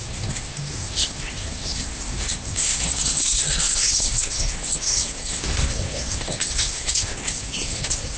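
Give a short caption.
A mixed flock of small finches (red-cowled cardinals, saffron finches and sparrows) chirping and twittering as they feed, many short, very high calls overlapping.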